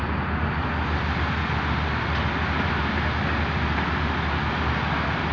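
Mobile crane's diesel engine running steadily as it holds and moves a suspended load: a constant low hum under an even wash of noise.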